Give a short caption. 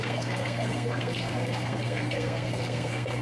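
Water trickling and dripping over a steady low hum.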